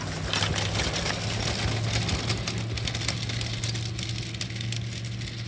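A distant ultralight tow plane's engine running with a steady low hum that fades slightly. Over it comes a crackling rustle of footsteps through dry grass.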